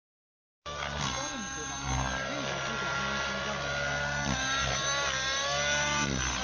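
GAUI NX7 radio-controlled helicopter in 3D flight: the drivetrain whines over a steady rotor hum, the whine rising and falling with the changing load of the manoeuvres. The sound starts abruptly about half a second in and cuts off abruptly near the end.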